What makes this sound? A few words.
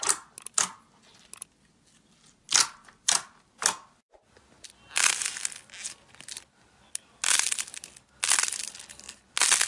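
slime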